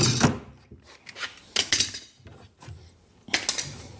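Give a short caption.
Clamps being loosened and taken off a clamped wooden cabinet panel.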